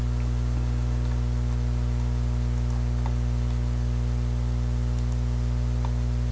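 Steady low electrical hum with a few faint computer mouse clicks, made while curves are adjusted in a 3D program.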